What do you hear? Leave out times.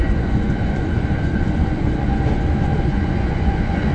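JR East Shōnan–Shinjuku Line electric train running along the line, heard from inside the passenger car.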